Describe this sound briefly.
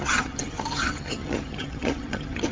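Biting into and chewing a battered, deep-fried jumbo shrimp.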